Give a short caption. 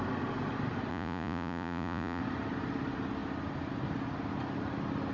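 Steady outdoor background noise, a dense low rumble like road traffic, that holds level throughout.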